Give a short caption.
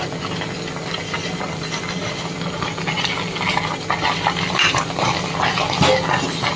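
Ladle knocking and scraping against a cooking pot while jaggery is added to the cooked rice and stirred in for sweet pongal. The knocks are scattered.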